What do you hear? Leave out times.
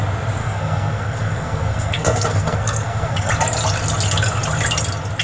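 Chicken stock poured from a carton into a saucepan, liquid splashing and trickling, with scattered clicks and taps over a steady low hum.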